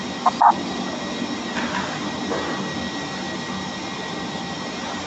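A pause in speech: faint steady room tone, broken once about half a second in by a short, sharp sound.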